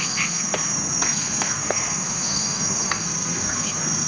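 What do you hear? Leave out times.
Steady, unbroken high-pitched insect chorus in the woods.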